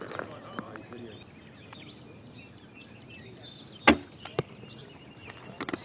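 A traditional wooden bow is shot: a sharp crack of the string about four seconds in, the loudest sound, and half a second later a smaller knock as the arrow strikes the foam 3D deer target. Birds chirp throughout.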